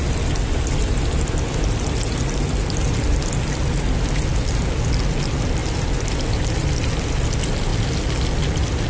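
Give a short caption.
Hot oil sizzling steadily as dough piroshki deep-fry, swelling to a louder, brighter crackle a few times.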